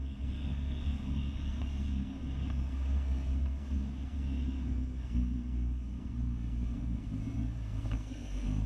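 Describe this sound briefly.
Jet ski running at speed, its engine droning steadily under heavy wind buffeting on the microphone and rushing water.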